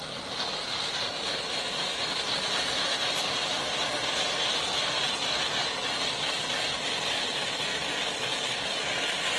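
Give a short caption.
Handheld gas-cartridge blowtorch burning with a steady hiss as its flame is swept over a car's plastic bumper.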